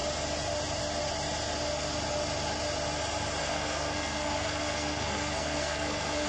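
CNC router spindle running steadily as its bit carves a relief pattern into wood: an even hum and whine over the hiss of cutting, one of its tones beginning to pulse near the end.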